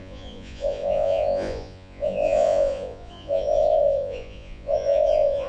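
A dove cooing four times, evenly spaced, each coo a low note just under a second long that drops in pitch at the end. Small birds chirp in short high notes in between.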